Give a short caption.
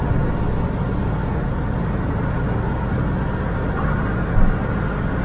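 Steady road and engine noise of a car cruising on an expressway, heard from inside the car.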